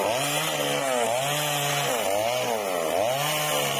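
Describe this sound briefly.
Two-stroke petrol chainsaw running and being revved, its engine pitch climbing and falling.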